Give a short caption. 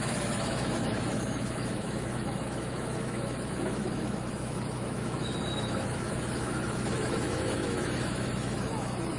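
Road noise inside a car's cabin: the engine running with a steady low hum and tyres on wet pavement making an even hiss.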